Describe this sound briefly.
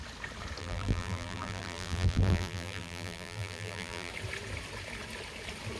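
Steady trickle of running water in a garden pond.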